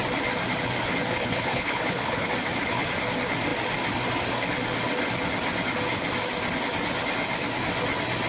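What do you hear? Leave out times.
End mill on a milling machine cutting 303 stainless steel, a steady machining noise with several fixed whining tones.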